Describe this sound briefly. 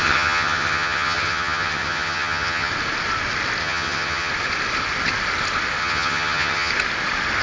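Whitewater river rapids rushing steadily, heard from a kayak on the water.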